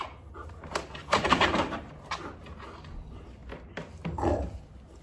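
Samoyed dog vocalising: a noisy huffing grumble about one and a half seconds in, then a drawn-out yawn with a short falling whine a little after four seconds in.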